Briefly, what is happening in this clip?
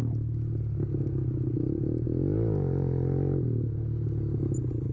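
Kawasaki KLX110 pit bike's small single-cylinder four-stroke engine running steadily under way.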